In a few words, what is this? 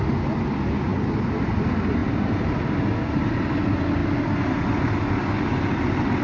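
fire truck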